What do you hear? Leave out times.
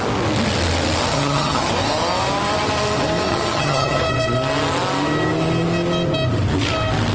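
Several small demolition-derby compact cars' engines revving up and down at once, pitches rising and falling as the drivers push.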